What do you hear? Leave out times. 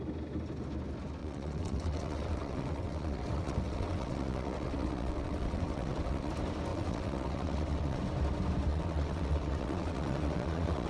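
Automatic car wash running, heard from inside the car's cabin: a steady low rumble.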